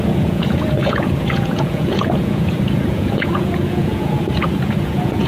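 Water lapping and sloshing against a small outrigger boat, with scattered light clicks and knocks over a steady low hum.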